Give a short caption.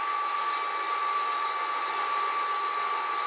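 Steady electric motor whine from radio-controlled model machinery, holding one even pitch throughout.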